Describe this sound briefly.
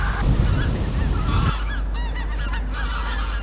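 A flock of wild geese calling in flight: a dense chorus of honking.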